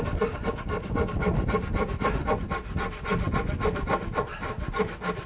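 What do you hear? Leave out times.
Small handsaw cutting across a softwood board by hand, rasping steadily stroke after stroke.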